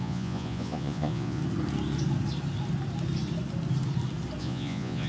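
Rooster clucking low and steadily, with small birds giving short high chirps in the background.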